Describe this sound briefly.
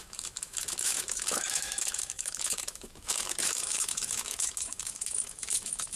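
Plastic bags of monitor-mount screws crinkling and rustling as they are handled and searched through, a continuous crackle with a few short pauses.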